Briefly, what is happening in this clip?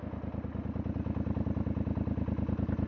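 An engine runs steadily.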